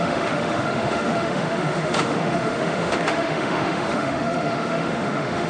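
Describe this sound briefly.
Steady machinery and ventilation noise inside an Ohio-class submarine's compartments, a constant hum with a few faint tones and occasional light clicks.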